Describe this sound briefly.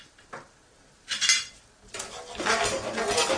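Metal utensil knocking and scraping against a pan.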